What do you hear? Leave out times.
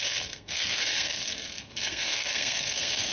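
Clear plastic wrapping crinkling and rustling in irregular bursts as wrapped statue pieces are handled and lifted out of foam packaging.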